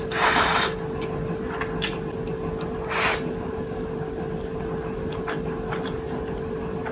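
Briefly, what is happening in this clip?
Close-up eating sounds of fried instant noodles (Indomie Mi Goreng) with egg: chewing and small mouth clicks.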